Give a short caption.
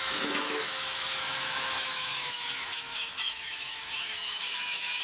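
Electric angle grinder running with a steady whine, its disc grinding weld beads off a steel cover.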